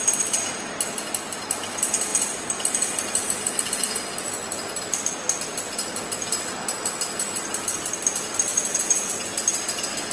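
Magnetic stirrer running under a glass beaker, giving a steady fast mechanical rattle.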